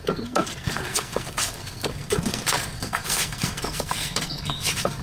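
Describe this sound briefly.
Bundles of bamboo skewers jabbed rapidly into raw pork belly skin on a metal tray, a fast run of taps and clicks, pricking the rind before frying.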